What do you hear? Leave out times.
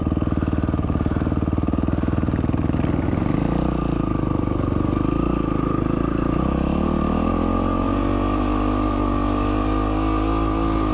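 Yamaha WR450F single-cylinder four-stroke dirt bike engine running while riding, its note rising and falling with the throttle.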